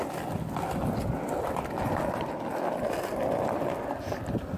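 Skateboard rolling on a concrete sidewalk: a steady rumble from the wheels, with several sharp clicks.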